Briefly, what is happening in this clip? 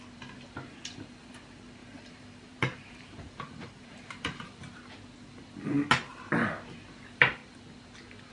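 Spoons and forks clinking and scraping against bowls of noodle soup as two people eat.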